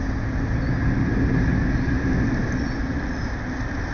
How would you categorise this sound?
Soundscapes > Nature